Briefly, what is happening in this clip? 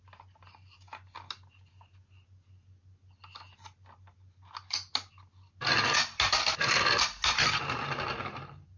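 Plastic toy monster trucks handled and moved about on a tabletop.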